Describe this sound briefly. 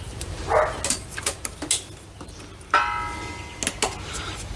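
Steel transmission parts clicking and clinking as circlip pliers work a circlip onto a gear shaft in an open Case 580SK gearbox.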